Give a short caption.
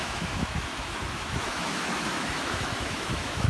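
Choppy lake water washing and lapping steadily.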